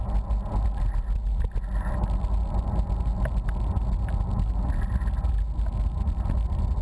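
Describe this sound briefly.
Steady low rumble of wind and road noise on the microphone of a camera riding along on a bicycle.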